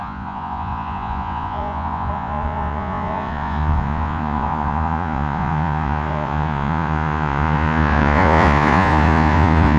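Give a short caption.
Ambulance siren in yelp mode: a rapid, continuous rising-and-falling wail. It grows louder as the ambulance approaches.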